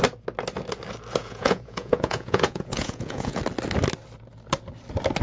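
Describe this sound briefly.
A sealed toy package being pulled and torn open by hand, fingers worked in through a hole in it: irregular crackling, crinkling and tearing.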